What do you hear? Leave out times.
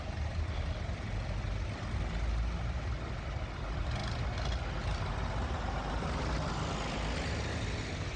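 Vintage farm tractors, among them a John Deere, a Fordson and Massey Fergusons, driving slowly past one after another with their engines running.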